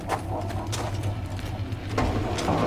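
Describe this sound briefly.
A low steady hum with a few scattered light knocks and clicks.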